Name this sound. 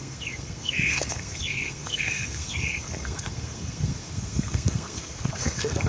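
water sloshing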